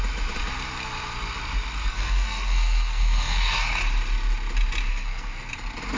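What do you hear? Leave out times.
Dirt bike engine revving up and falling back again and again as the bike is ridden along a rough trail, with wind rumbling on the microphone.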